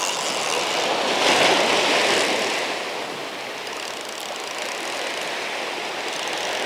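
Steady rush of surf breaking along the shore, swelling briefly about one and a half seconds in.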